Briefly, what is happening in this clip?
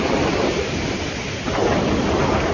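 Strong sea wind buffeting the microphone over surf breaking and washing against rocks, a loud rushing noise that swells and eases in irregular surges.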